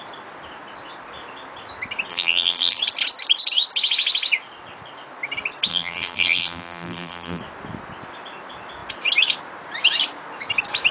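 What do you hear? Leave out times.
A goldfinch × canary hybrid (a 'mule') singing.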